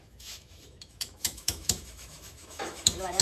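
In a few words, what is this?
pipe work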